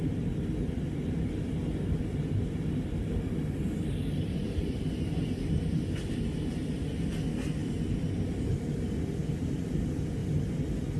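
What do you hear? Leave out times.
Cabin noise inside an Airbus A319 shortly after takeoff: the jet engines and rushing air make a steady, even low rumble.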